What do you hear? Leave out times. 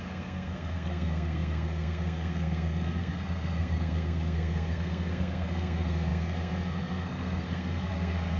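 Diesel engine of a Case IH 9300-series articulated four-wheel-drive tractor running steadily under load as it pulls earthmoving scrapers, growing gradually louder as the tractor comes closer.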